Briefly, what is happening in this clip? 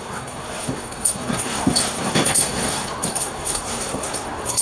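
Boston terrier and English bulldog play-wrestling, making a string of short, sharp dog noises.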